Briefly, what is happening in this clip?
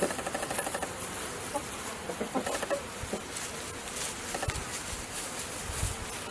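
Domestic chickens clucking softly, with a few short scattered clucks.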